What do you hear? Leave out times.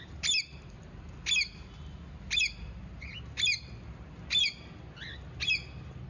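Pet parrots squawking.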